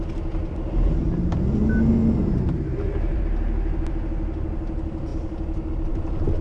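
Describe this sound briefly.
DAF fire truck's diesel engine heard from inside the cab, running with a steady low rumble while the truck creeps along at low speed.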